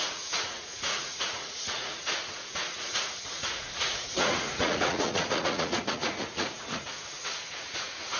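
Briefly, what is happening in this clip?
Steam locomotive moving slowly, steam hissing loudly from its open cylinder drain cocks, with knocking from the running gear.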